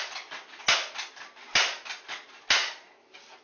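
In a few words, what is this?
pellet gun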